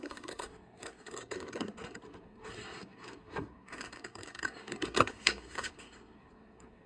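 Paper and small craft items being handled: soft rustling with scattered light clicks and taps, the sharpest clicks about five seconds in.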